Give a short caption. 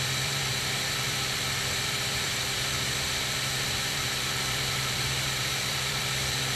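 Cirrus SR22's six-cylinder Continental piston engine and propeller running steadily in flight, an even drone with a strong hiss and no change in pitch.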